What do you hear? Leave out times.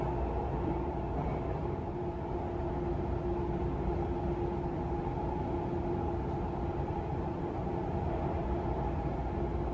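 Running sound inside a Sotetsu 9000 series electric train: the motor whine climbs slowly in pitch as the train gathers speed, with sharp wheel clicks over the rails.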